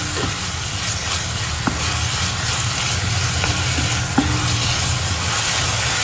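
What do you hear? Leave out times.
Chopped onion and green chillies sizzling in hot oil in a stainless steel pan as they begin to sauté, stirred with a spatula that scrapes along the pan. A few light knocks of the spatula against the pan, some with a short ring.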